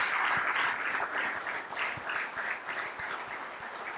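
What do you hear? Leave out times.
Audience applauding.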